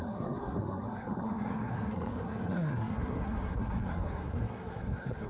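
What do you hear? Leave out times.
A motor vehicle running.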